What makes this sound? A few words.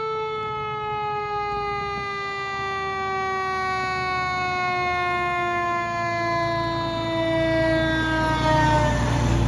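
fire engine siren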